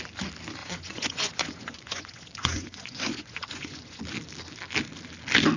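A knife sawing through the crisp roasted skin of a German pork hock (Schweinshaxe): a dense run of crackling crunches, with a louder crunch near the end.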